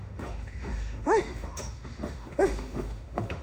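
Footsteps going down concrete stairs, with handheld rumble, and two short high calls about a second and a half and two and a half seconds in that stand out above them.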